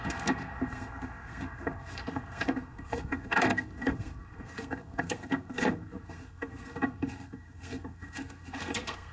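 Screwdriver working a screw in a sheet-metal bracket: irregular clicks, scrapes and light metal knocks, the sharpest about three and a half and five and a half seconds in, over a faint steady low hum.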